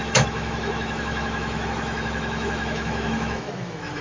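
A vehicle engine idles steadily, heard from inside the cab. There is one sharp click about a third of a second in, and the engine's low hum cuts off about three and a half seconds in.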